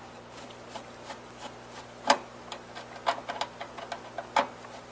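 Irregular light clicks and metallic taps of a long screwdriver working screws out of a home coffee roaster's sheet-metal housing. The sharpest click comes about two seconds in, and another comes near the end.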